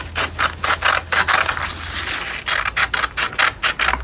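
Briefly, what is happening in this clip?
A pair of scissors cutting through a sheet of paper in a long run of quick snips.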